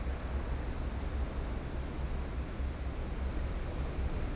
Wai'ao Station, Taiwan - outside the station
Standing on a small square outside the station, In front of the traffic noise, The distant sound of the waves, Binaural recordings, Zoom H4n+ Soundman OKM II